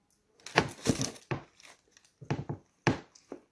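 Crinkly paper sandwich wrapper rustling in several short bursts as it is unfolded by hand.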